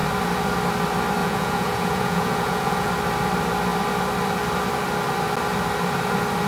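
A steady mechanical hum with a few constant tones over an even hiss.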